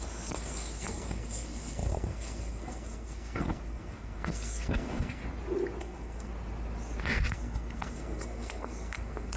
Sound effects > Human sounds and actions
MASTURBATION AMATEUR
MASTURBATE MY WET PUSSY there is only sound but very exciting for you I'm really excited that you're listening to me masturbate on the phone in secret. I AM A VIRGIN Big Tits,Masturbate,masturbated Masturbation,PussyShaved,Pussy,Sucking,Solo,Real Orgasm,amateur
amateur, masturbation, orgasm, pussy